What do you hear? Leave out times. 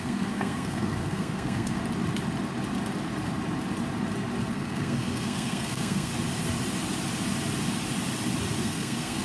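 Stir-fry sizzling in a nonstick frying pan over a gas flame, over a steady low rumble, with a few short taps and scrapes of the spatula.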